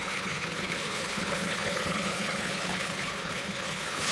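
LEGO 9-volt train motor driving the train along plastic 9V track with metal rails: a steady whirring hum of motor and wheels that swells a little as the train passes and cuts off sharply near the end.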